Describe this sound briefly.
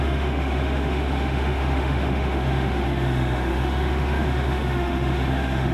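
Caterpillar D6G crawler dozer's diesel engine running steadily under load as the blade pushes wet soil, a continuous low drone.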